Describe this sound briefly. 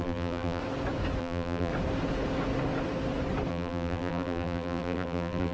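Caterpillar 140 motor grader's diesel engine running steadily under load at a constant pitch, with the moldboard blade scraping and rattling through loose gravel.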